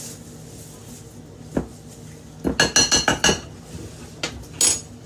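A metal fork clinking and scraping against a mixing bowl as cookie dough is mashed: a single knock, then a quick run of about six ringing clinks, then one more near the end.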